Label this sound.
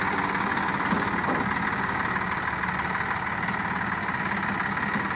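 tractor engine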